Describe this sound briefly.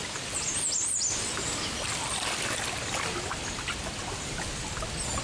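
Canoe paddle strokes in river water: irregular dips, drips and small splashes, with the occasional knock.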